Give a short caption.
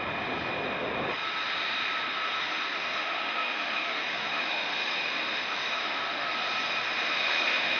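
Jet noise from RAAF F-35A Lightning II fighters, each running on a single F135 turbofan.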